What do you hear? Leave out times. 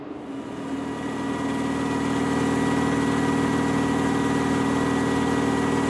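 SNCF CC 6500-class electric locomotive CC 6558 hauling coaches slowly through a station: a steady hum with scattered clicks from the wheels on the track.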